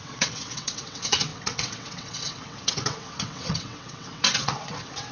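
A metal spoon stirring tripe and chickpeas in a metal cooking pot, clinking and scraping against its side in a handful of short, irregular strokes.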